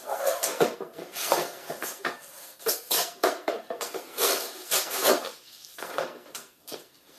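Hands peeling a strap off a GoPro retail box and handling its clear plastic case: a run of scratchy rustles, scrapes and clicks, dying down near the end.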